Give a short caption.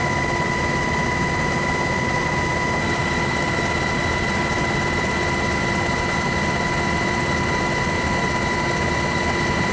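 Steady helicopter noise heard from aboard: an even rushing din with several constant whining tones over it, unchanging throughout.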